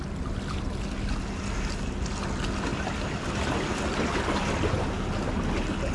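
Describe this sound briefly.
Wind on the microphone and small waves washing against pier rocks, with a steady low hum underneath and a few light clicks.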